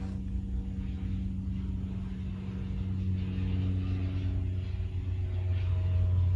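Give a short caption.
A steady low hum.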